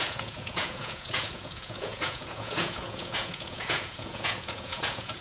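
Stuffed bell peppers frying in a little oil in a nonstick pan: a steady sizzle with frequent irregular crackles and pops, and a knife tapping and scraping as the peppers are turned.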